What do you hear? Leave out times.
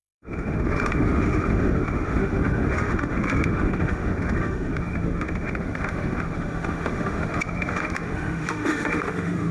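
A vehicle driving, heard through a dashcam microphone.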